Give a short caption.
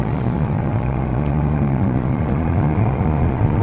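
Engine running steadily nearby, a low hum that shifts in pitch a few times.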